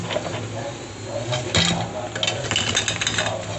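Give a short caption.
Air-fried potato chips being tipped from the air fryer basket onto a ceramic plate.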